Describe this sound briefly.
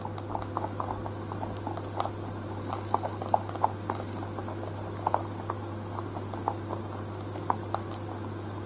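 Three domestic rabbits eating hay from a bowl.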